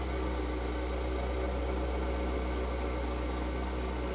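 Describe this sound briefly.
Diamond Laser Speedster XL wet band saw running steadily, its diamond blade cutting through a thick cut-glass ashtray. A steady motor hum with a high whine over it, unbroken throughout.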